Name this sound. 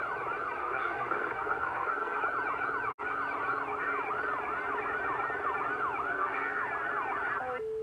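siren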